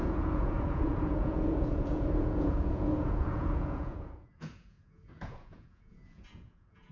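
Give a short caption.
Vehicle engine running.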